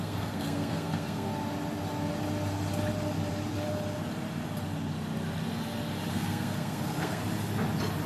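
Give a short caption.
Link-Belt tracked hydraulic excavator's diesel engine running steadily under load while it digs and swings its bucket, with a steady whine over the low engine hum.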